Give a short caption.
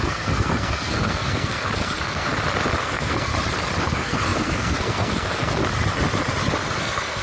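Fast mountain stream rushing over rock ledges in a small waterfall, a steady roar of water.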